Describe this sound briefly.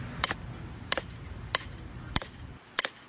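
Hammer pounding an 8-foot grounding rod into the ground.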